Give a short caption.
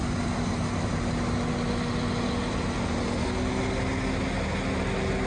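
Northern passenger train running at a station platform.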